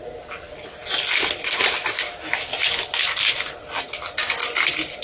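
Plastic snack packaging crinkling, with faint, irregular crackles starting about a second in.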